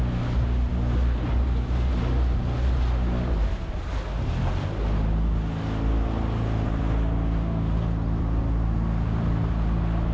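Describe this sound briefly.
Motorboat engine running under way.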